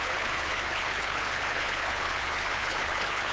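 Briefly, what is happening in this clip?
Large audience applauding steadily.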